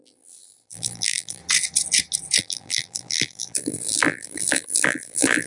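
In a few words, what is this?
knife chopping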